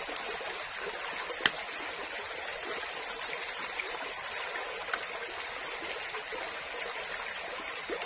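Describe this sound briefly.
Shallow rocky stream flowing and trickling over stones, a steady rush of water.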